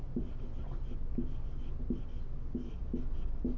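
Dry-erase marker writing on a whiteboard: a string of short strokes, a little under two a second, as the letters of a word are drawn.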